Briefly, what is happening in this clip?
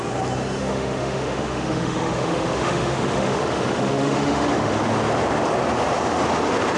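Road traffic passing on a city street.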